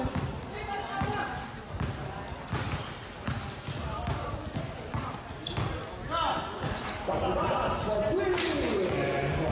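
A basketball being dribbled on a hard court, a string of uneven bounces, with players and onlookers shouting, louder over the last couple of seconds. A sharp bang stands out near the end.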